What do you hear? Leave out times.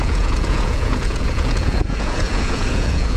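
Downhill mountain bike running fast down a rough trail: a continuous rushing noise of tyres and air, with frequent rattles and knocks as the bike goes over the bumps.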